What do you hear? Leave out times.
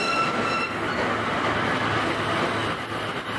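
Electric commuter train pulling in along the platform and braking to a stop: running noise from wheels and motors.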